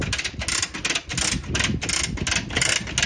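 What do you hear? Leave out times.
Chain fall hoist ratcheting under load.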